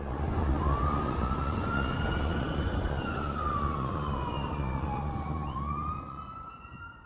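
Emergency vehicle siren wailing, its pitch slowly rising, holding, falling and rising again, over a deep rumble of traffic. The sound fades in over the first second and fades out near the end.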